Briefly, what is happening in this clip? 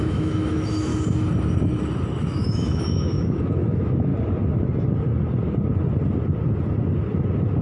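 Passenger train coach running along a station platform, heard from the coach door: a steady rumble of steel wheels on the rails.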